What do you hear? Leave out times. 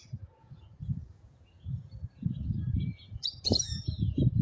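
Goldfinch singing in five separate bursts of fast, twittering trills with short pauses between them.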